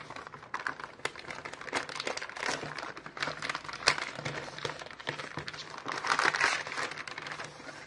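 A plastic shopping bag rustling and crinkling as hands open it and pull out sticker sheets in their plastic packaging. The crinkling starts suddenly, with one sharp crackle about three and a half seconds in, and is loudest around five and a half to six and a half seconds in.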